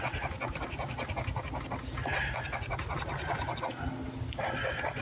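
A scratch-off lottery ticket's coating being scraped with a small flat tool: many quick, faint scraping strokes in short runs, uncovering the symbols.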